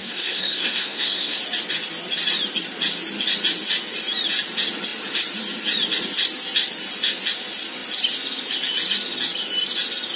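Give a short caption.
Small birds chirping.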